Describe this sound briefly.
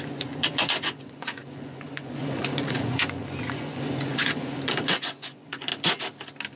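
Repeated sharp metallic clinks and rattles of hand tools and loose steel bolts being handled and set down on a concrete floor while a scooter's rear exhaust and swingarm are unbolted, over a faint steady hum.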